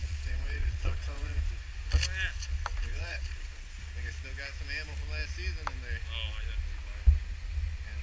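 Low, steady rumbling handling noise from a chest-worn camera as its wearer moves about, under faint, indistinct voices. There is a thump about one and a half seconds in and a sharper, louder knock near the end.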